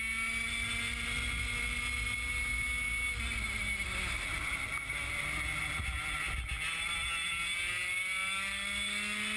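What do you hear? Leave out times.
Yamaha KT100 single-cylinder two-stroke kart engine at racing speed.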